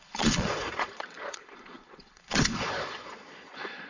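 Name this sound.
shotgun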